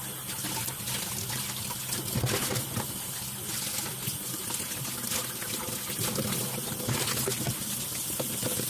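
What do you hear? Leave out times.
Tap water running into a stainless-steel sink and bowl while hands rinse and rub a whole raw chicken, with wet splashing and small knocks.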